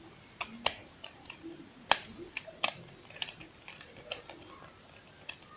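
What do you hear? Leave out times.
Irregular small plastic clicks and snaps from a POREE PS195 rotary shaver's head being handled and worked.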